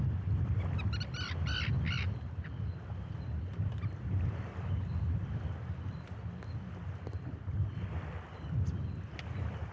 Toft ferry terminal, Shetland Islands, UK - Listening to the seabirds while waiting for the ferry to Yell
I was waiting for the ferry to Yell at the Toft terminal, and as I sat in my car, I realised how amazing the seabirds sounded all around me, so I stuffed my Naiant X-X microphones out of the windows of the car and sat inside listening through these microphones and the FOSTEX FR-2LE to the birdsong around me. It was a sunny day, not bad weather at all, but as you can hear there was something of a breeze.